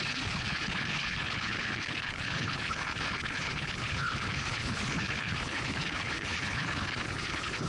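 Power boat under way: a steady rush of wind buffeting the microphone and water against the hull, over the low rumble of the engine.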